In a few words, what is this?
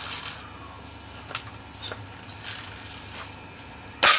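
airsoft shotgun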